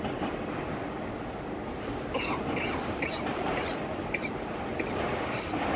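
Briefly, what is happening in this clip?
Autorack freight cars rolling past: a heavy, continuous rumble of steel wheels on rail that swells and eases as the cars go by, with clatter at the rail joints.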